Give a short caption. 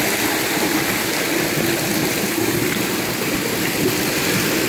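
Steady rushing of a forest stream or small waterfall, with a few faint ticks.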